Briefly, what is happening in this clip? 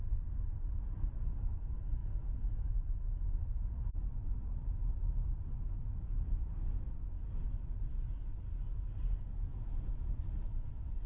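Steady road noise of a car driving along the highway.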